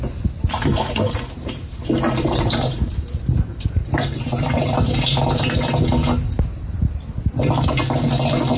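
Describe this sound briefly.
Thin stream of siphoned, filtered water running from clear tubing into the neck of a plastic jerry can, filling it.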